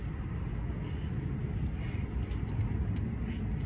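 Steady low rumble of outdoor urban background noise.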